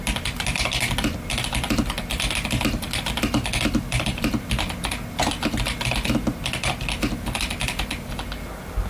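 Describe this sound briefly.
Typing on a Womier K87 mechanical keyboard fitted with lubed Gateron Brown tactile switches and PBT cherry-profile keycaps.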